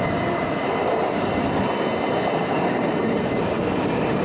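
An old Swiss-built SIG high-floor sneltram running past close by, its wheels rumbling on the rails, with a few brief high clicks and a steady high whine throughout.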